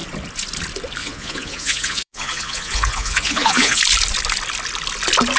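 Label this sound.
water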